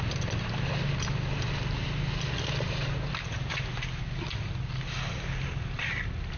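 Irregular light crackles and clicks of dry leaf litter and food as a macaque walks, forages and eats, over a steady low hum.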